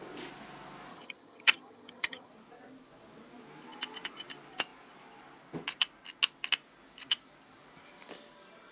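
Sharp metallic clicks of steel tweezers handling small parts of a cordless drill's gearbox, about a dozen in all, singly and in quick clusters, with a soft rustle of handling at the start.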